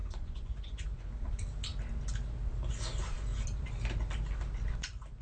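Close-miked chewing of sweet persimmon, whose flesh is soft outside and crisp inside: wet mouth clicks and small crunches, with a louder stretch about three seconds in, over a steady low hum.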